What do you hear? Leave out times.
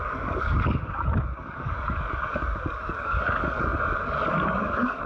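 Underwater noise picked up by a camera held just below the sea surface.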